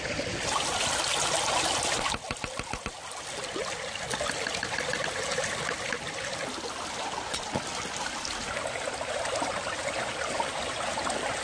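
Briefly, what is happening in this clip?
Shallow rocky stream trickling steadily over stones, with occasional clicks and knocks from hands-on food preparation.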